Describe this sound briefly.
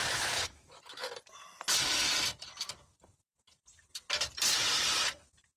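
Hands working on car dashboard parts: scattered knocks, clicks and scraping of plastic trim and metal brackets.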